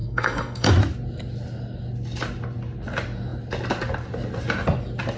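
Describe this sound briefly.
Light, irregular clicks and taps at a toddler's meal.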